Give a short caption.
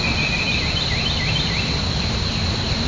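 Spring woodland ambience: songbirds sing quick series of descending notes several times over a steady high insect drone, with a low wind rumble underneath.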